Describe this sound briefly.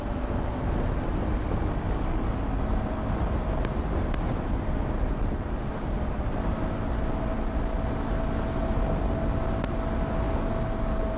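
Triumph Scrambler 400X's single-cylinder engine running at highway cruising speed, heard from the saddle under heavy wind and road rumble. Its note drifts slowly up and down as the speed changes.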